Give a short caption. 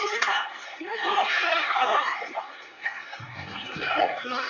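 Spectators' voices in a gym: overlapping talk and calls from the crowd.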